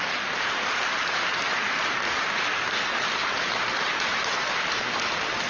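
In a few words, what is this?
audience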